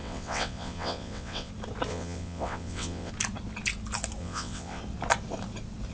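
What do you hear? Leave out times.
Close-miked eating of panta bhat by hand: fingers mixing the wet rice in its water and mouthfuls being chewed, with many small crisp clicks and crunches scattered throughout over a steady low hum.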